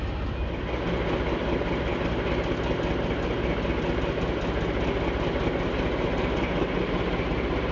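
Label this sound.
diesel locomotive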